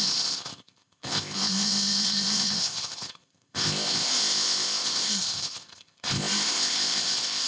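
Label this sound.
blender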